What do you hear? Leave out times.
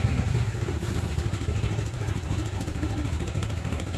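An engine running steadily at a constant speed, with a heavy low hum.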